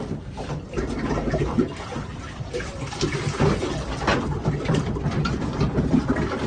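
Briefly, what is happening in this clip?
Water poured and sloshing as pigeon drinkers are filled from a bucket, with scattered knocks and clatter of plastic drinkers being handled.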